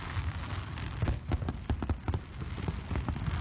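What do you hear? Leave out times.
Fireworks display.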